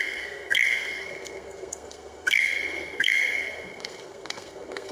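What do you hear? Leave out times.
Superb lyrebird calling during its tail display: loud ringing notes, each sharply struck and sliding down in pitch, repeated in runs of two to four.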